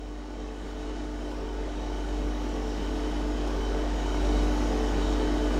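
Steady low hum of a running refrigeration unit's compressor and condenser fan, with a constant faint tone above it, slowly growing louder.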